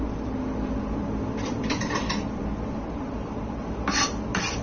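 Kitchen handling on a wooden cutting board: a ceramic bowl and a plastic scraper make a few soft clicks about two seconds in, then three short scraping strokes near the end, over a steady low hum.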